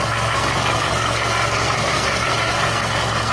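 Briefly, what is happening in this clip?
2007 Toyota Camry's 2.4-litre four-cylinder engine idling with a rapid, steady ticking from the top of the engine. The mechanic traces the tick to a noisy exhaust valve lifter.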